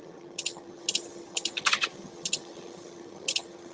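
About half a dozen light, irregular clicks at a computer, several coming in quick pairs, over a faint steady hum.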